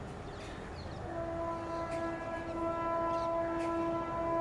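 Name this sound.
train horn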